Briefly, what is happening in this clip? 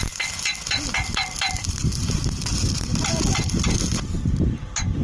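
Stick-welding arc crackling as an electrode lays a root pass on a mild steel pipe joint: a dense, fast crackle of sharp pops over a hiss.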